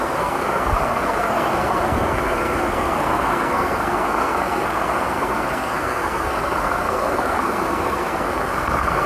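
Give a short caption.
A pair of English Electric Class 37 diesel locomotives, V12 engines running steadily as they approach slowly from a distance, growing a little louder in the later part. Occasional low thumps of wind on the microphone.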